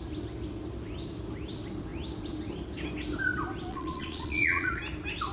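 Insects trilling steadily, with a bird giving a run of short falling chirps, two or three a second, and a few lower calls in the second half.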